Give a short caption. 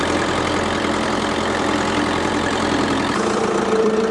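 Front-end loader engine running steadily as the machine drives, heard close up from the operator's seat.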